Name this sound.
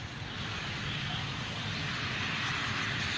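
aircraft engine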